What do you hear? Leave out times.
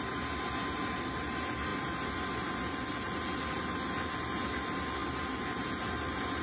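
Homemade small jet engine running on a test stand.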